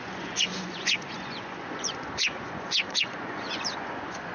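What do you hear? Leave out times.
Eurasian tree sparrows giving short, sharp chirps, scattered singly and in pairs.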